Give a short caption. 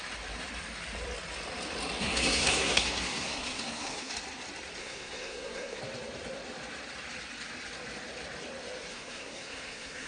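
Battery-powered Plarail toy Shinkansen trains running on plastic track.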